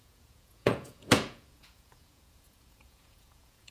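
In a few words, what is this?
fish finder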